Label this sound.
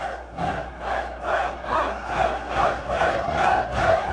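crowd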